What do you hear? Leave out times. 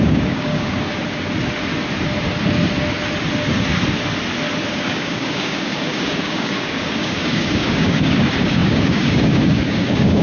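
Wind buffeting the microphone in uneven low rumbles over a steady hiss.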